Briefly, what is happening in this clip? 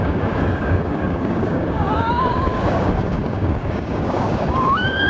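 Alpine coaster sled running fast down its tubular steel rails: a steady, loud rumble and rattle with wind on the microphone.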